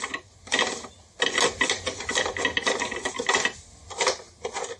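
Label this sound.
toy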